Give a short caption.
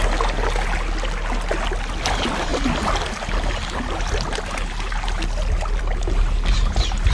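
Sea water lapping and washing over shoreline rocks, a steady wash of noise.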